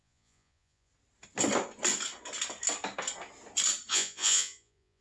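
Metallic clinks and rattles, about eight in quick succession over three seconds, as a yellow trouble light is handled and hung in a snowmobile's engine bay.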